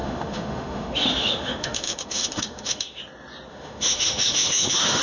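Metal kitchen tongs clicking and scraping against crinkling aluminum foil as a piece of marinated chicken is pressed into a foil cup, in a cluster of sharp clicks between a half and two and a half seconds in. A steadier rustling starts about three and a half seconds in.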